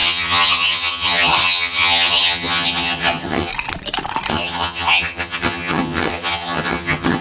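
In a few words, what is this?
crunching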